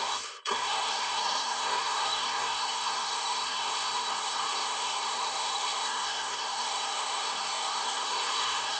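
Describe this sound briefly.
Metal lathe running with a steady whine from its motor and gearing while a parting tool cuts a taper into a steel pulley blank.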